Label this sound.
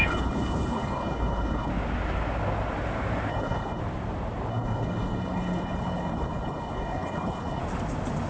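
level crossing bell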